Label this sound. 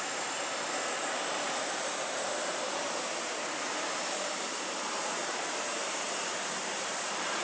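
turbine engine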